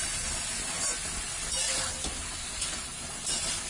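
Spiny gourd (kakrol), potato and tomato pieces frying in oil with a spice paste in a wok, sizzling steadily while a spatula stirs them and scrapes the pan several times. The masala is being fried through before water is added.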